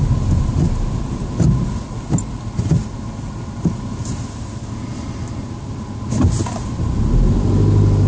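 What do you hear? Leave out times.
Car driving, heard from inside the cabin.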